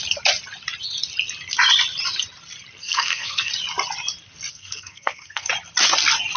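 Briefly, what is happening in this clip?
Muddy water splashing and sloshing as small fish are scooped by hand into a plastic basket, with the fish thrashing in the shallow mud.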